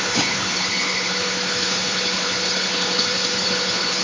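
Cordless drill running at a steady speed, turning a Wolfcraft drill-driven transfer pump that is pumping diesel. It makes an even, unchanging motor hum.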